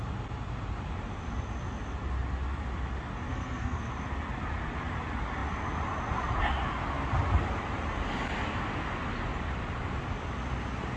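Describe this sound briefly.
Steady rolling and traffic noise as a B2-class electric tram runs away along the track.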